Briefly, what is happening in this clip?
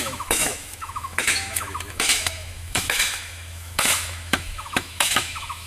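Butcher's knife or cleaver chopping beef on a wooden chopping block.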